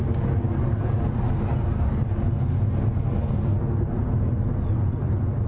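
Electron rocket's nine Rutherford first-stage engines firing during the climb off the pad: a loud, steady low rumble.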